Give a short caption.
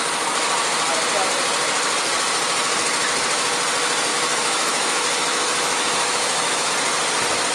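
A steady, loud hiss-like noise.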